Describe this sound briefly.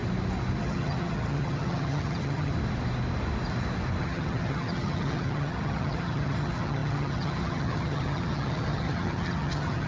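City street traffic: a steady low rumble of motor vehicles running and passing.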